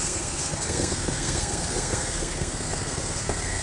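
Trials motorcycle engine running steadily, with no change in revs.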